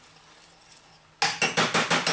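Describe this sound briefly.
A metal spoon stirring bananas in a stainless steel skillet on the burner.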